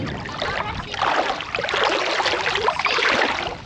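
Shallow lake water sloshing and splashing around legs as someone wades, louder from about a second in until near the end.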